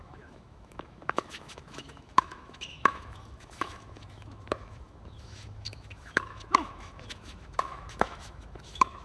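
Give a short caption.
Pickleball rally.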